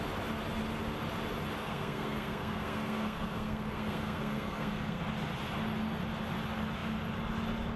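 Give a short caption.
Claas Jaguar forage harvester chopping maize alongside a tractor pulling a silage trailer through deep mud. Their diesel engines run steadily under heavy load with a constant droning hum.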